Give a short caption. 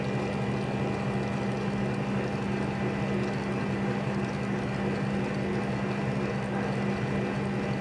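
Stand mixer running steadily at one speed, its wire whisk beating cream into chantilly in a metal bowl: a constant motor hum with a strong low tone.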